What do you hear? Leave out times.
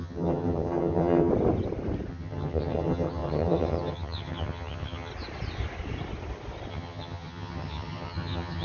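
Wind buffeting the microphone.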